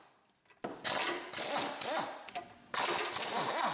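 An impact gun spins a 17 mm socket on the engine's top-mount bolts in several short bursts, loosening and backing the bolts off. It starts about a second in, and its pitch rises and falls as the trigger is squeezed and let off.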